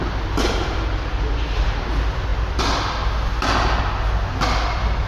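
Tennis ball being struck by rackets and bouncing during a doubles rally: about five sharp pops, roughly a second apart, over a steady background hiss and low rumble.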